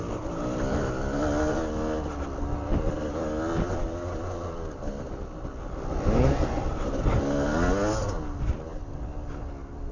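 Kawasaki KDX200 two-stroke dirt bike engine, heard from the rider's helmet camera. The revs rise and fall over and over as the throttle is worked.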